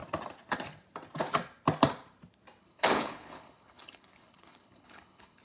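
Foil trading-card packs being taken out of a cardboard box and tapped into a stack on a table: a run of light taps and clicks, then a brief crinkly rustle about three seconds in.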